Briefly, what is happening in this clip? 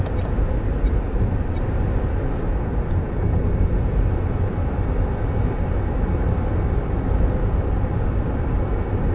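Toyota Prius plug-in hybrid being driven, heard from inside the cabin: steady tyre and road rumble.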